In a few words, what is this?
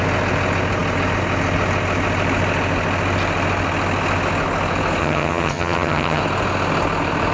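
tractor engine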